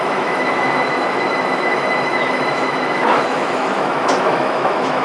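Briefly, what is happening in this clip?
Linimo HSST maglev train moving slowly, heard from inside at the front: a steady running noise with a thin, constant high tone. A few brief swishes pass over it.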